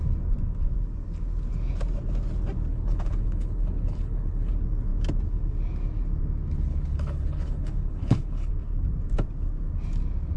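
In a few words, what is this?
car engine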